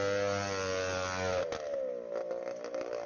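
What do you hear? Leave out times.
Motor of a home-built motorized bicycle machine running hard, its pitch wavering up and down.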